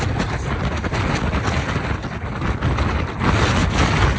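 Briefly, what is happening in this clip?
Strong gusty wind blowing across the microphone: a loud, low rumble of buffeting with a rushing hiss, rising and falling with the gusts.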